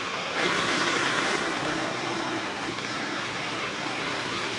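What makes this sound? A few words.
ambient noise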